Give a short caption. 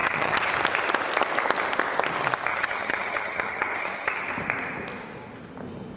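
Audience applauding.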